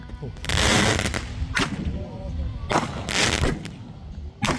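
Aerial fireworks firing one shot after another: rushing hisses as shells launch, and three sharp bangs in the second half.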